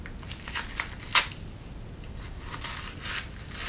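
Paper gift wrapping being torn and crumpled by hand as a small wrapped item is unwrapped: scattered rustles and crackles, with one sharp crackle about one and a half seconds in and a longer bout of rustling near the end.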